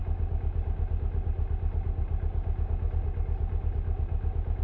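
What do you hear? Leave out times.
Motorcycle engine idling steadily, an even low throb that doesn't change.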